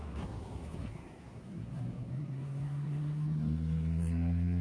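A motor vehicle's engine running at low revs, a deep steady hum that grows louder from about two seconds in.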